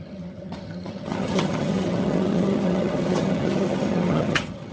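A steady hum with a noisy rustle that swells about a second in, and a few sharp clicks.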